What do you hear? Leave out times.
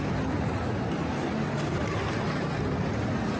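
Tamiya Mini 4WD cars running laps on a plastic track, their small electric motors making a steady whir.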